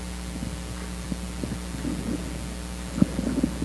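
A steady low electrical hum with faint rustling and a few soft knocks. A sharper thump and a short cluster of knocks come about three seconds in.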